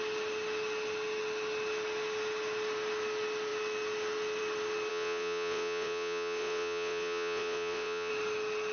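Rotary tool in a drill-press stand running at a steady speed, a steady whine over a hiss, as a fine bit drills holes in a small etched circuit board.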